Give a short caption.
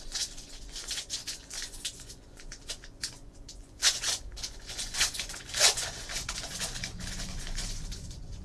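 Trading-card pack wrapper crinkling and tearing open.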